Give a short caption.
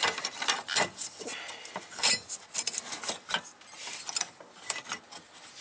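Irregular clicks, taps and light scrapes of hands fitting a metal fuel filter and its fuel lines into the mounting bracket under a car.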